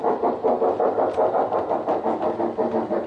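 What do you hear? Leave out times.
Hornby Britannia model steam locomotive's DCC sound decoder playing a Wheeltappers steam sound file through a speaker in the tender.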